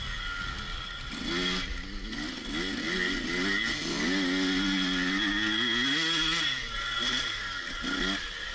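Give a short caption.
Motocross dirt bike engine revving hard and rising and falling in pitch as the rider works the throttle through turns.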